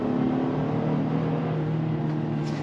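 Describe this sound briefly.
Inside the cabin of a 2022 Honda Ridgeline, its 3.5-litre V6 hums steadily over road noise while driving.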